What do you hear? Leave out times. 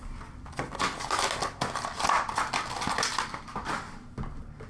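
Plastic trading card pack wrappers crinkling and tearing as packs are ripped open and handled, in irregular bursts of rustling with a few sharp clicks.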